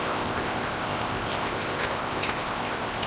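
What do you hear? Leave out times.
Steady rain falling on a surface, an even wash of noise with many small distinct drop ticks scattered through it.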